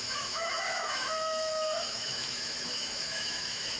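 A faint rooster crow, rising through a few short notes into one long held note, lasting from just after the start to about two seconds in. Under it, a steady high chirring of insects.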